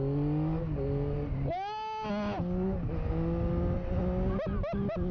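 Yamaha XSR900's inline three-cylinder engine accelerating through the gears, its pitch climbing steadily and dropping back at each upshift. A brief, loud, high-pitched sound rises and falls about two seconds in.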